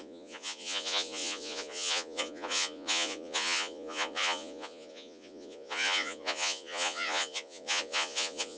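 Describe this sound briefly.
Metal shovel scraping and clattering into a pile of broken wood, sheet metal and yard debris, loose pieces rattling and clinking in quick irregular strikes.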